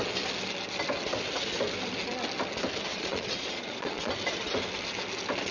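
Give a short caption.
Automatic labeling machine running: a steady mechanical hum from its conveyor and drive, with frequent short, uneven clicks and knocks as glass jars pass along the slat-chain conveyor through the labeling station.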